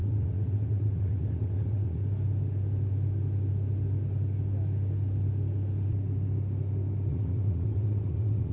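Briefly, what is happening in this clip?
Turboprop airliner's engine and propeller heard from inside the cabin in cruise.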